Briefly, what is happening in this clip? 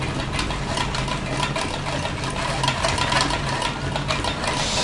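A homemade drink-can Stirling engine running steadily, its wire crankshaft and CD flywheel turning with a fast, light mechanical ticking over a steady low hum.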